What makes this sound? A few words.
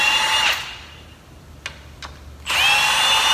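impact wrench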